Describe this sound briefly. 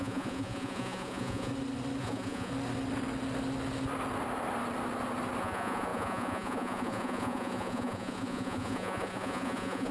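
An F450 quadcopter's motors and propellers humming steadily in flight, heard close up from the GoPro on board.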